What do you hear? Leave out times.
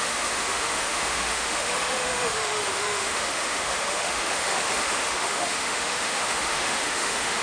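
Steady rain falling on a pond and wet concrete: an even, unbroken hiss of water, with faint voices now and then.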